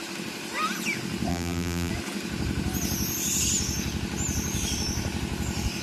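An engine running with a steady, rapid low pulse. A few short, high gliding squeaks sound over it, one about half a second in and more around the middle.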